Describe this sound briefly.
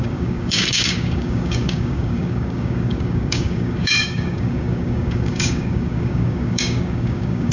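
Shock-corded pole sections of a banner stand being unfolded and fitted together, giving scattered sharp clicks over a steady low hum.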